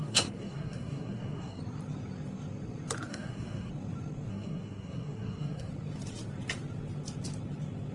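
Steady low hum with a few light, sharp clicks and taps as a glass and blender jar are handled; the loudest click comes about half a second in.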